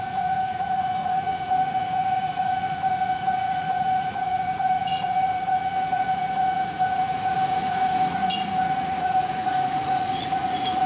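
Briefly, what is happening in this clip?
Railway level-crossing warning alarm ringing: one steady high tone pulsing in a fast, even rhythm, the signal that a train is coming through the crossing.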